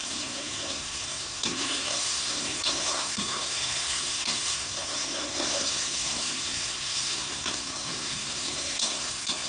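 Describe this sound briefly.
Diced carrots sizzling in hot oil in a wok as a metal spatula turns them, with sharp clinks and scrapes of the spatula against the pan now and then.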